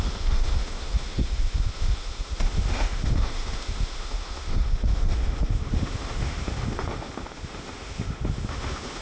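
Electric mountain bike riding down a wet, leaf-covered forest trail: a rough, uneven low rumble with frequent knocks and rattles as the bike goes over bumps.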